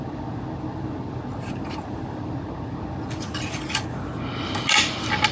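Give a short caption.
A small hard tool set down on the worktop.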